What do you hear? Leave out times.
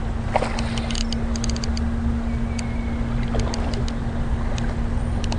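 Rumbling handling noise from an arm and flannel sleeve brushing against the microphone, with scattered sharp clicks in a few clusters.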